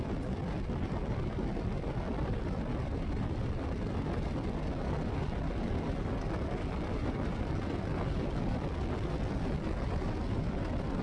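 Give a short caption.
Steady, deep rush of wind and road noise from a motorcycle cruising at highway speed, about 85 km/h, with the engine blended into it.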